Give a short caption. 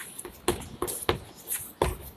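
Chalk writing on a blackboard: a run of short, irregular taps and scratches as letters are stroked out.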